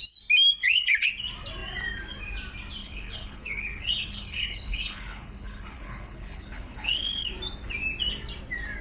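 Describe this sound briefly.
Oriental magpie-robin singing in an agitated, aggressive way.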